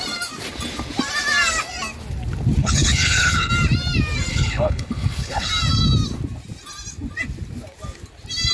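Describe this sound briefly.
Several goats bleating in turn, a series of quavering, high-pitched calls some of which overlap, from adults and kids in a herd.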